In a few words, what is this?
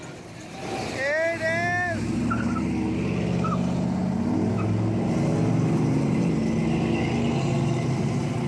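car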